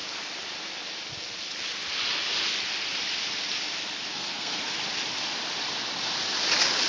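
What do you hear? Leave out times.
Sea waves breaking and washing up a sandy beach.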